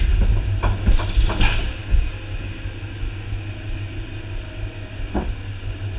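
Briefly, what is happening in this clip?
Ride noise heard from aboard a log flume boat.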